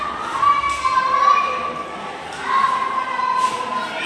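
Children's voices shouting and calling, in long drawn-out tones, in two bouts about a second apart.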